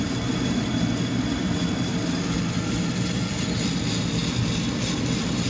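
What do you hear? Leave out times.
Sonofresco fluid-bed air roaster running, its hot-air blower making a steady, even rushing hum as it churns still-green coffee beans in the glass roasting chamber.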